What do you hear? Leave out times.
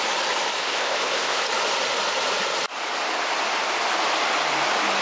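Shallow rocky stream with a small cascade, water rushing over the rocks in a steady, loud hiss.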